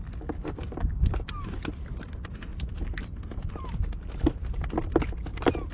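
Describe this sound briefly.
Irregular taps and knocks of freshly caught mackerel being unhooked and flapping against the inflatable dinghy and bucket, with a few short falling squeaks and a low rumble of wind on the microphone.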